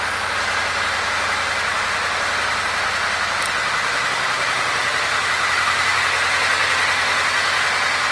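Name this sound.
motorcycle engine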